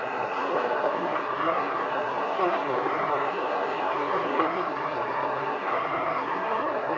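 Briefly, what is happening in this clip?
John Deere 410 backhoe's diesel engine running steadily while the boom and bucket dig and lift soil.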